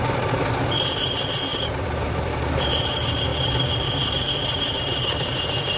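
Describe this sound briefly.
Lathe running steadily while a cutting tool skims the face of a car brake disc.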